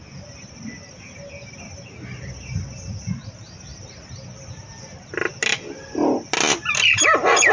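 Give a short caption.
Common mynas calling.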